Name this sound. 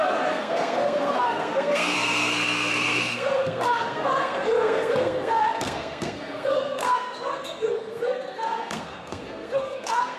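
scoreboard buzzer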